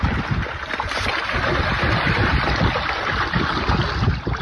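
Water splashing and churning as a crowd of live carp thrash in a shallow netted holding pen while they are released into the pond. Wind buffets the microphone in irregular low gusts.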